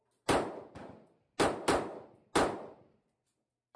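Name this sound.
rifle gunshot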